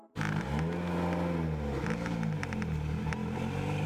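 Tuned, turbocharged Mitsubishi Lancer Evolution X with an aftermarket exhaust, its four-cylinder turbo engine pulling under acceleration. The engine note starts suddenly, climbs, falls away over a couple of seconds and climbs again near the end, with scattered crackles over it.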